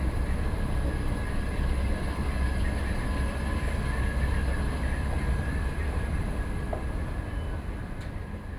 Sanchong District, New Taipei City - Xinzhuang Line (Taipei Metro)
from Sanchong Station to Touqianzhuang Station, Sony PCM D50 + Soundman OKM II